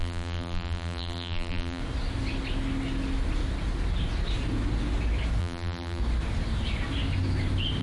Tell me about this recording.
Chirp, Traffic Sound, In the university